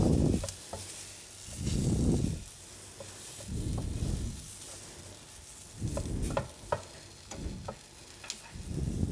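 Silicone spatula stirring and tossing prawns through toasted oatmeal in a frying pan, the food frying. There is a swishing scrape about every two seconds, with a few light clicks of the spatula on the pan.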